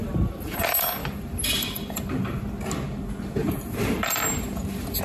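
A few sharp metallic clinks of a steel hex key and small hand tools against the metal block of an air-cylinder wire-stripping unit, each with a brief high ring; the loudest come about a second in and just past four seconds, over a faint steady hum.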